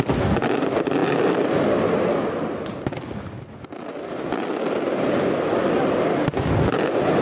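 Aerial firework shells bursting in a finale barrage: a dense, continuous wash of explosions punctuated by several sharp bangs. It thins out briefly about halfway through, then builds again.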